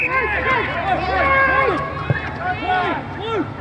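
Several men shouting and calling out over each other, with one short, steady blast of an umpire's whistle that ends just as the sound begins.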